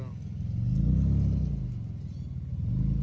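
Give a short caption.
Nissan Stagea wagon's engine revved over and over.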